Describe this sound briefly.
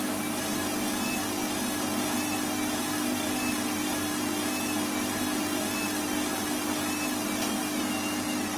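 Bosch Exxcel WFO2464 front-loading washing machine running at the drain after the wash: a steady hum with a higher motor whine that wavers up and down in pitch.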